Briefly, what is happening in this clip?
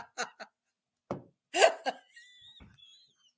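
A woman laughing.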